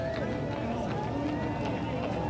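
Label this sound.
footsteps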